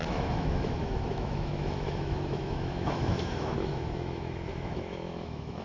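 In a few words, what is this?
motorcycle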